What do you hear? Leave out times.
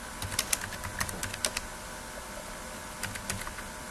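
Computer keyboard typing in irregular runs of keystrokes with short pauses between them, over a faint steady hum.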